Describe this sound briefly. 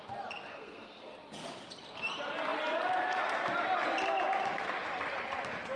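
Basketball game in a sports hall: the ball bounces on the wooden court while players and the bench call out and shout.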